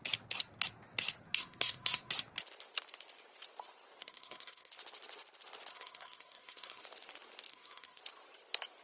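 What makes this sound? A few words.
vegetable peeler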